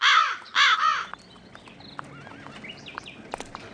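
Animal calls: three loud, short wavering cries within the first second or so, then a few fainter ones around two seconds in, with scattered light clicks.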